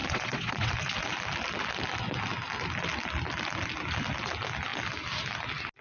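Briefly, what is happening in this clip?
Rain pattering, with many irregular sharp drop ticks over a steady hiss and a low rumble underneath.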